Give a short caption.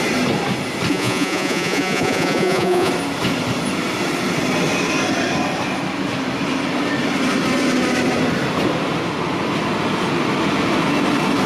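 Double-deck regional push-pull train rolling past.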